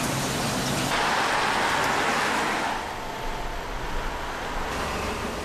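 Street traffic: a steady hiss, then the low rumble of a vehicle passing about halfway through.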